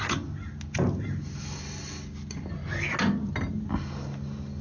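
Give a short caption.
Metal clinking and clattering as the arbor nut, spacers and cone are worked off a brake lathe's arbor shaft.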